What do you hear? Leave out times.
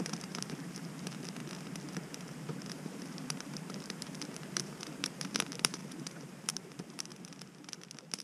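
Campfire of small sticks and branches crackling, with many irregular sharp pops over a steady low hiss.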